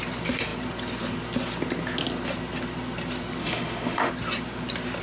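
Thick cake batter being poured and scraped from a plastic mixing bowl into a bundt pan, with soft squishing and a few sharp knocks: one right at the start and the loudest about four seconds in. A steady low hum runs underneath.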